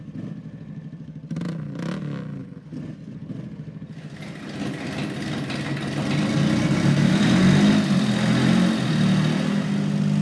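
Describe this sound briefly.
Several different engines revving in turn, cutting abruptly from one to the next.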